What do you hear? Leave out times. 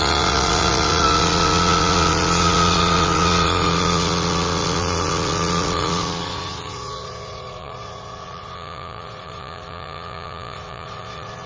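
Komatsu G260 two-stroke brushcutter engine running steadily at high throttle, under load from the 90 mm lift pump it drives through a gearbox.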